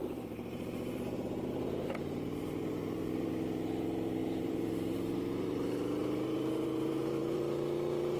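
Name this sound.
motorcycle engine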